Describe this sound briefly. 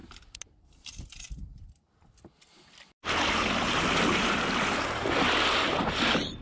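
Scattered knocks and small splashes of a fish in a water bucket on a boat deck.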